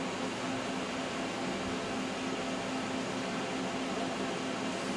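Steady hum of a powered-up Fadal CNC vertical machining center's control: cooling fans running with an even low drone.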